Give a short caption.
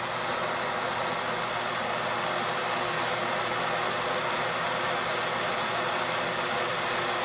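Butane torch flame hissing steadily as it heats the nail of a dab rig.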